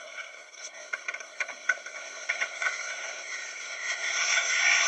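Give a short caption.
In-cabin sound of a Holden Rodeo ute with a swapped-in C20LET turbocharged 2.0-litre four-cylinder engine, driven hard around a race track, heard thin and muffled with no bass.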